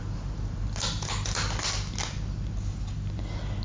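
Tarot cards being handled as a card is drawn from the deck and laid down on the table: a quick cluster of about five short, crisp card clicks between one and two seconds in, otherwise quiet.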